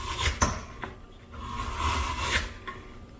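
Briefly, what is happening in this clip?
Manual stainless-steel meat slicer's lever blade cutting through a block of partly frozen beef in repeated strokes: a rasping scrape as the blade passes through the meat, with sharp clicks between strokes.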